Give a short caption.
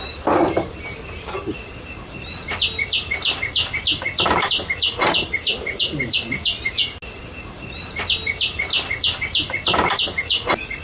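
Hand file rasping along the edge of a hand-forged spring-steel knife blade clamped in a vise, in several runs of strokes; the first run rings with a squeal from the steel, and the later runs are quick, even strokes.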